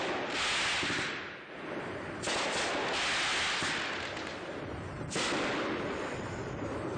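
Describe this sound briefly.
A 500-gram consumer fireworks cake firing its shots one after another.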